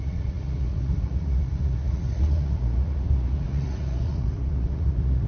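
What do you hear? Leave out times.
Steady low rumble of road and engine noise heard from inside a car driving along a city street.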